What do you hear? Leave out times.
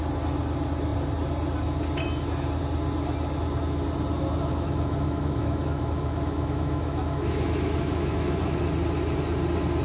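Steady drone of the heavy diesel engines of a TR-500M mobile crane and a trailer truck running at a constant pitch.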